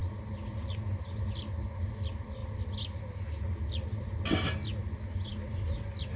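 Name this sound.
frying pan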